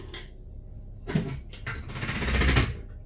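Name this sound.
knocks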